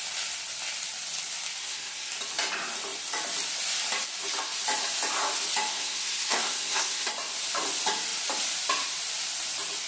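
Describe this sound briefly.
Chopped carrot, capsicum and peas sizzling in oil in a metal kadai.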